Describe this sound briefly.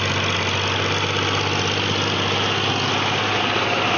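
Farm tractor's diesel engine running steadily as it hauls a heavily loaded sugarcane trolley, working under load.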